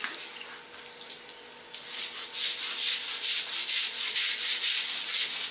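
Scrubbing of a wet elephant's hide during its bath: quick, rhythmic rasping strokes, about four or five a second, starting about one and a half seconds in.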